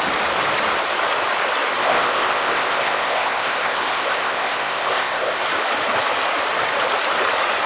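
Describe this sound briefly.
Steady rush of a stream's running water, an even hiss that does not change.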